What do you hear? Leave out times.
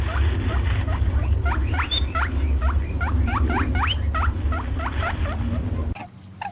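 Lure recording sold as a perentie caller: dense, rapid squeaky chirps, each sliding down in pitch, over a steady low rumble.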